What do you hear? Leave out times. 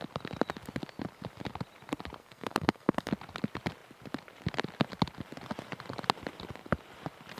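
Rain falling, the drops landing as many sharp, irregular clicks close to the microphone.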